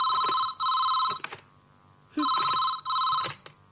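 Corded desk telephone ringing: two rings, each a pair of short trilled tones with a brief gap between (a double-ring cadence), the second ring coming about two seconds after the first.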